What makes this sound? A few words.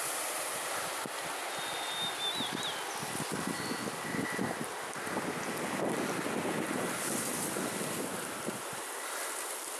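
wind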